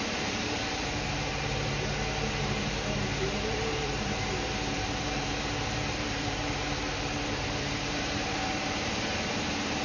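Machinery running steadily: a low motor hum, strengthening about half a second in, over an even rushing noise.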